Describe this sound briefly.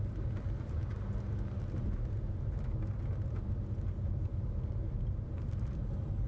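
Car driving on a wet road, heard from inside the cabin: a steady low rumble of engine and road noise.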